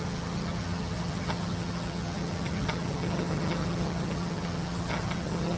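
A few light, irregular clicks and taps from hand work on a steel carriage-frame brace as it is set in place, over a steady low hum.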